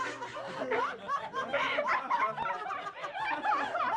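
A woman and a man laughing without a break, her laughter high and giggling.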